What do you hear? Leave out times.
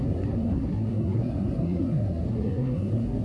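Airbus A320neo cabin noise on final approach, heard from a window seat beside the engine: a steady, loud rumble of the engines and the air rushing past the airframe.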